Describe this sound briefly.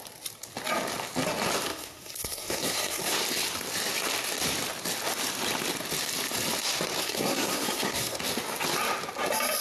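Packing wrap crinkling and rustling as dishes are unwrapped by hand, with occasional clinks of dishware being handled.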